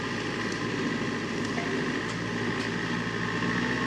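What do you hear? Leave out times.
Tractor engine running steadily as it pulls a loaded trailer through a river ford, with a few sharp knocks and clatters.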